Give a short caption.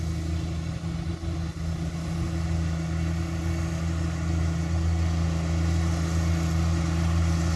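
Ride-on lawn mower's engine running steadily, heard from a distance.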